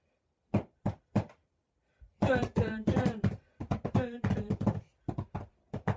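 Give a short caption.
Drumsticks beating on pillows in quick, uneven strokes, a beginner hitting freely.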